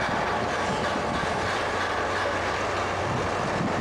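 Bruce SGV-200 hydraulic vibratory hammer running as it drives a steel sheet pile: a steady, loud mechanical rattle with a constant low hum underneath.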